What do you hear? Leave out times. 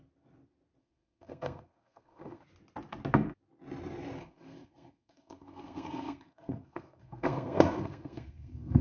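Leather being worked by hand on a wooden bench.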